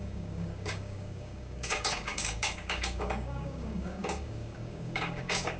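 Scattered light clicks and taps from hands and a tool working on the metal underside of an office chair's seat, most of them bunched together in the middle, over a low steady hum.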